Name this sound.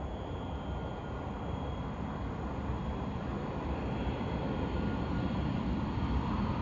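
jet aircraft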